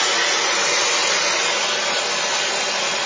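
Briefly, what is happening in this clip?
Gas welding torch flame hissing steadily as it is played over a steel radiator pipe.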